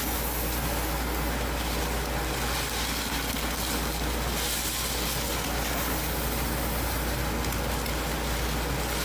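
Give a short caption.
Scrub sponges soaked in thick blue paste of powdered cleaners and water being squeezed by hand, giving irregular wet squelches.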